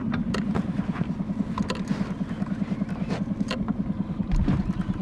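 A boat motor running steadily at low revs, a fast even pulsing hum. A few sharp knocks and clicks sound on the boat over it.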